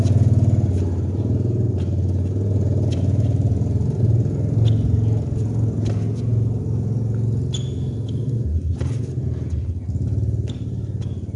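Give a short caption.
A steady low rumble, over which court shoes give scattered sharp taps and a few brief squeaks as a player moves through badminton footwork steps.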